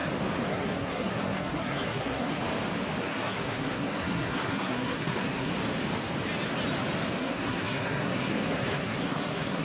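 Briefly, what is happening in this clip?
Heavy surf breaking on a sandy beach in a steady, unbroken rush, the sea still rough after an overnight storm.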